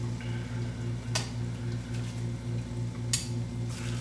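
A steady low hum with two light clicks about two seconds apart: a utensil tapping against the waffle bowl maker as cooked egg bites are worked out of it.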